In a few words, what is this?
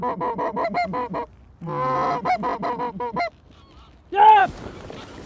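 geese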